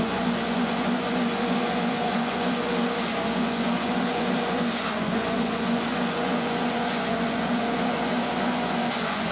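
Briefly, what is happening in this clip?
Motor-driven forage chopper (grass chopper) running fast with a steady whirring.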